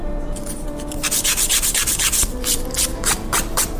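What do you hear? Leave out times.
Hand nail file rasping back and forth over a freshly cured gel nail extension, shaping the rough tip.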